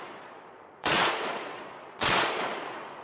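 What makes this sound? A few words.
shotgun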